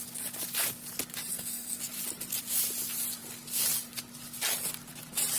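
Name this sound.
packing wrap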